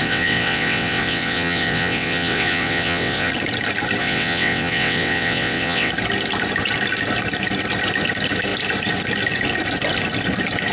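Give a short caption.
Aquarium aeration bubbling steadily: a stream of air bubbles rising and breaking at the water surface, with a fine continuous patter and a deeper gurgle now and then.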